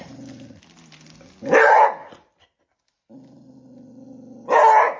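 Beagle barking twice at the turkey held out of its reach, about two and three-quarter seconds apart, with a low, steady growl between the barks.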